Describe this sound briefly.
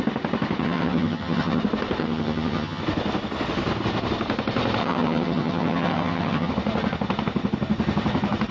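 RAF CH-47 Chinook's tandem rotors beating with a loud, rapid blade slap as the helicopter hovers low and sets down. The beat swells and fades several times.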